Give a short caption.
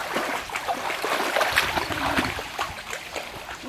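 Shallow stream water trickling, with small irregular splashes.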